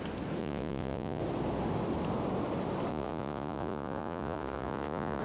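Ocean surf washing onto a sandy beach: a steady rush of noise that swells slightly about a second in.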